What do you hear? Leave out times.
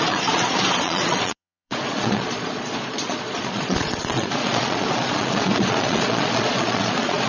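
Kitchen tap running into a stainless steel bowl in the sink while hands rinse food in it.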